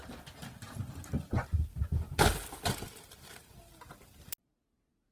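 Wrapping paper crinkling and tearing as a dog rips open a present, with a loud long rip about two seconds in. It stops abruptly, and after a pause there is a single click.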